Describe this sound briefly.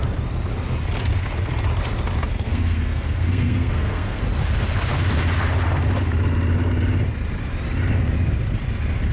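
Off-road vehicle engine running while driving over a muddy track, its pitch rising and falling with the throttle.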